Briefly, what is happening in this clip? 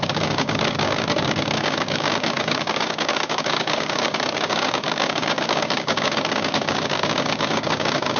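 Supercharged nitromethane-fuelled AA/fuel altered drag racing engine idling steadily with its crackling nitro cackle.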